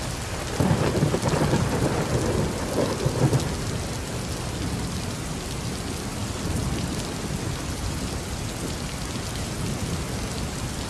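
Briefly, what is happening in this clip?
Steady rain with thunder.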